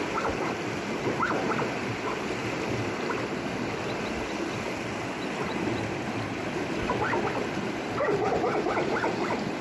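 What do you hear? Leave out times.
River water flowing, a steady rush.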